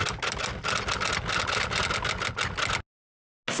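Typewriter-style keystroke clicks in a quick, even run of about eight a second, lasting nearly three seconds and stopping abruptly.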